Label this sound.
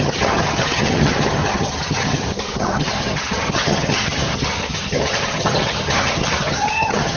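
firecracker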